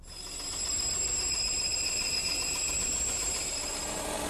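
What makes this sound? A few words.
band saw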